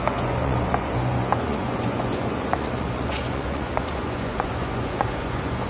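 Crickets chirping steadily, about four pulses a second, over a low hum, with soft regular taps of footsteps walking.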